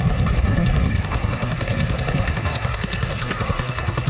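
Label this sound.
hand tractor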